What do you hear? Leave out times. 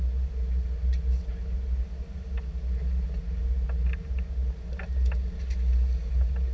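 Boat engine running steadily: a low rumble with a steady hum over it, mixed with uneven low wind buffeting on the microphone. A few faint light clicks.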